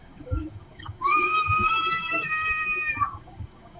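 A drawn-out, high-pitched animal call in the background, lasting about two seconds and starting about a second in, steady in pitch and dropping at the end.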